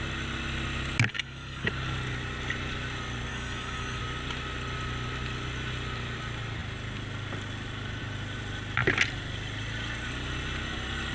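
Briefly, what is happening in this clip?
ATV engine running at trail speed, its pitch rising and falling with the throttle.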